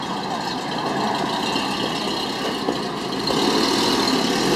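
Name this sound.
car engine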